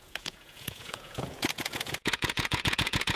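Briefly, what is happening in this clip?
Airsoft rifle firing on full auto: a short burst, a few single shots.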